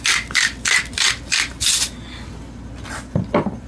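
Stainless steel salt grinder being twisted to grind salt, a rasping crunch about three times a second that stops about two seconds in. A sharp knock follows about three and a half seconds in.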